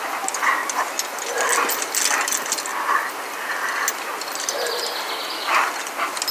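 Young pit bulls growling in play while they tug on a rope toy, with light clinks of their tie-out chains. The growls come in short bursts, and the chain clinks are scattered between them.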